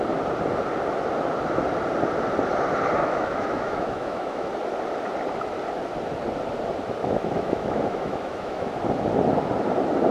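Breaking surf: a steady rush of foaming waves washing through the shallows, swelling a little louder near the end.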